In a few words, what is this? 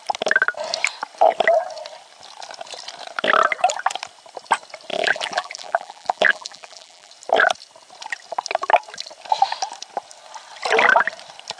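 water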